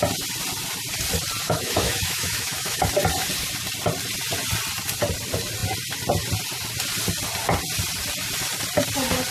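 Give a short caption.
Diced vegetables sizzling steadily in a nonstick frying pan over a gas flame, while a wooden spatula stirs them, knocking and scraping against the pan in irregular short clicks.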